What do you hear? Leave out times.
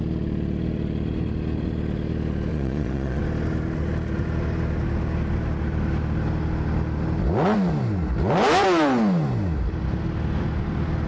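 2007 Suzuki GSX-R750's 750cc inline-four engine, fitted with a Two Brothers Racing aftermarket exhaust, starting up and idling steadily.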